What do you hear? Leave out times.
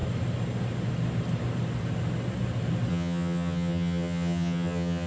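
Steady low hum of commercial kitchen machinery, unchanging throughout.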